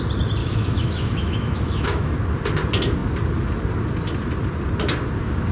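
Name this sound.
pigeon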